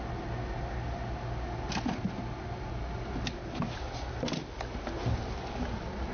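A cat's tail whacking against a wall: several irregular thumps, the sharpest about two seconds in and again about four and a half seconds in, over a steady low hum.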